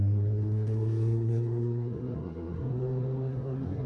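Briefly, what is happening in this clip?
Pickup's 4.8-litre V8 pulling under acceleration through a TH400 automatic.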